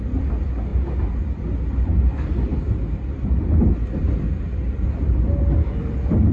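Sangi Railway Series 801 electric train running along the line, heard inside the cab: a steady low rumble of wheels on rail with a couple of heavier knocks, one about three and a half seconds in and another near the end.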